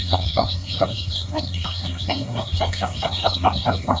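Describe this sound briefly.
Chickens clucking on and off, over a constant high, rapid chirping.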